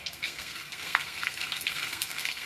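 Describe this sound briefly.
Papad frying in a kadai of hot oil.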